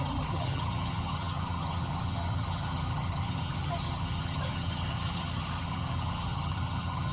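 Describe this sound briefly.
Steady low hum of outdoor background noise, with faint distant voices now and then.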